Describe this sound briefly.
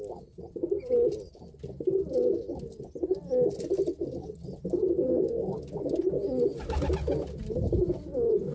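Many domestic pigeons cooing together in overlapping, continuous low warbles, with a handful of brief sharp noises now and then.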